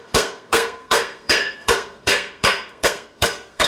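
Ball-peen hammer striking a small piece of steel held with pliers over the end of a steel pipe clamped in a vise, bending it into a U shape. Steady blows, about two and a half a second, each with a metallic ring that dies away before the next.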